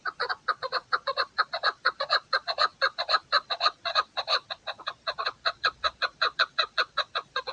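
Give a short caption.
Chukar partridge calling.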